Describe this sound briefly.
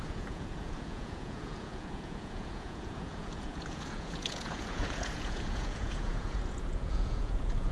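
Steady rush of dam tailwater and wind on the microphone.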